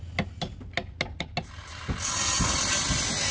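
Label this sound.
hammer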